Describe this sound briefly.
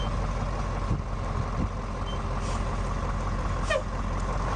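The Ford F800 dump truck's Detroit Diesel 8.2L V8 diesel runs with a steady low drone that swells and eases a few times.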